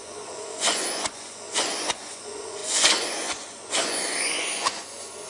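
Hand sweeping across the freshly sanded face of an oak platter, a short rough swish with each stroke, roughly one a second.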